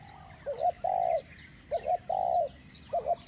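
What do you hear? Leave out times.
Spotted doves cooing in repeated phrases of short, low coo notes.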